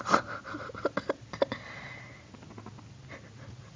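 Guinea pig purring, heard as short rumbles, irregular clicks and scratchy scuffs. The loudest clicks come in the first half second, with a few more about a second in.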